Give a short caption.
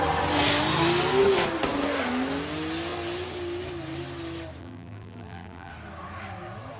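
A drift car's engine revving up and down through a drift, its note wavering and climbing and falling, with tyre squeal beneath it.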